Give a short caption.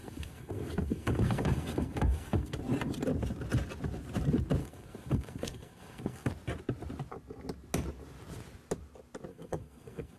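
Handling noise as a plastic panel is pressed into a car's interior trim panel and bolted on with automotive fasteners.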